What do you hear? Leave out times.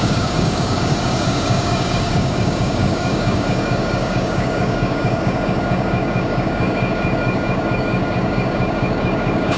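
Class 66 diesel-electric locomotive, an EMD two-stroke V12, creeping over the crossing and drawing to a stand, its engine running steadily.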